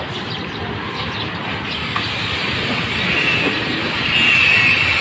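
Street traffic: a motor vehicle approaching and passing, its noise growing louder over the last few seconds, with a faint high whine.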